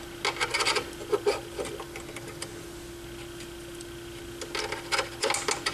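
Small clicks and taps of the Technics SL-1301 turntable's tonearm linkage levers being worked by hand. They come in a quick run at first, pause, and come again in a cluster near the end, over a faint steady hum.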